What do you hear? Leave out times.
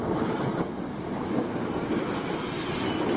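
KRL Commuter Line electric train running close past on curving track: a loud, steady rumble of wheels on rail with clattering over the joints and a thin, high wheel squeal at times.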